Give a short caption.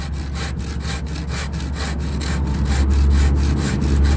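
Handsaw cutting through a wooden 2x4 with quick, even back-and-forth strokes, over a steady low rumble.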